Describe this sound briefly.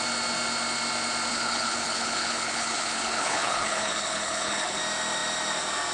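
Philips VR550 VHS recorder fast-winding a TDK E300 tape with the tape unlaced: a steady whirring whine from the transport motor and spinning reels, its pitch slowly falling.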